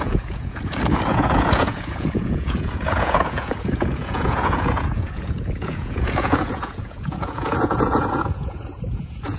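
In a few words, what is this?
water splashing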